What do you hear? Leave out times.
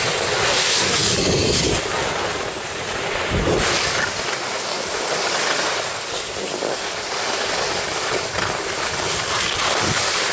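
Skis sliding and scraping over packed snow, a continuous hiss that swells and eases with a few brief louder rushes, with wind buffeting the microphone.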